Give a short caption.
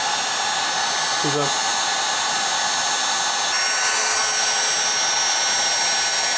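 Electric heat gun blowing steadily with a fan whine, heating a chainsaw crankcase half so it can be assembled.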